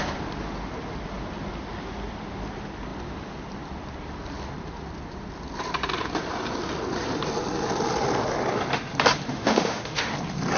Skaters on Warschauerstr
skaters practicing tricks on the pavement outside Rewe on Warschauerstr near Revalerstr, recorded with a Tascam Dr-100 mk3, wind protection, uni mic.
Berlin, Germany, 18 July 2017